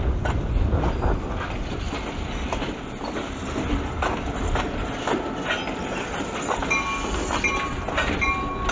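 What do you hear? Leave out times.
Diesel locomotive rolling slowly past.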